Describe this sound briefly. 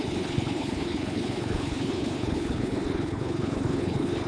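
Riding lawn tractor's small gasoline engine, which the owner thinks is a Tecumseh, running steadily while the tractor is driven, its note wavering slightly.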